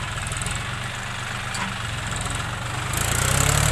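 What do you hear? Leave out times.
John Deere 5045 tractor's three-cylinder diesel engine running under load as it pushes soil with its front dozer blade.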